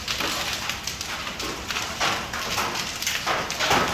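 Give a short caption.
Heavy hail falling, hailstones clattering on a hard courtyard floor and nearby surfaces as a dense, irregular patter with many sharp clicks.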